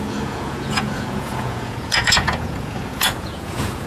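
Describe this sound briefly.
Steel 19 mm wrench clinking against nuts and the corn head's metal stalk roll mounts as nuts are loosened.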